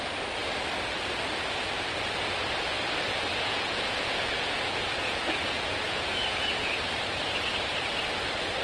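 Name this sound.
ambient noise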